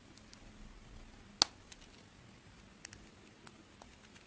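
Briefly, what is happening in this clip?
A few faint, sharp clicks of small plastic toy pieces being snapped together into a chain.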